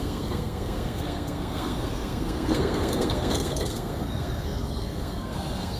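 Steady low rumbling noise from a handheld camera being carried while walking, with a louder rustle about two and a half seconds in.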